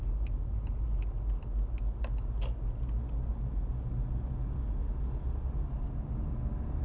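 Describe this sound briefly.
Car driving, a steady low rumble of road and engine noise heard from inside the cabin.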